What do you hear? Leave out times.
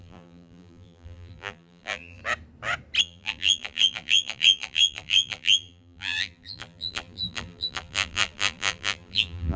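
Javan myna calling.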